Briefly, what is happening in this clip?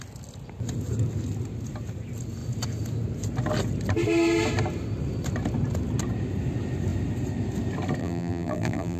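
Bare hands packing and smoothing wet mud, with soft squelches and slaps.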